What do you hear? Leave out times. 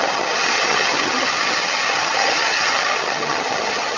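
Oxy-fuel cutting torch hissing steadily as it burns through steel.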